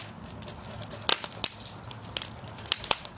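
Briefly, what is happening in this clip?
Wood fire crackling in a mesh fire pit, with irregular sharp pops throughout.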